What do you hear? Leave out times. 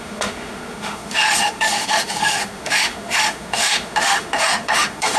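A slotted spatula stirring and scraping flour into hot oil in a nonstick skillet to make a roux for milk gravy.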